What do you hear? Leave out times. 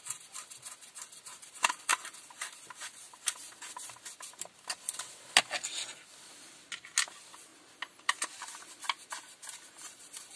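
Hand screwdriver turning screws into the red plastic housing of a Black&Decker 14.4 V cordless drill, with many small clicks, scratches and rubbing of the plastic case as it is handled.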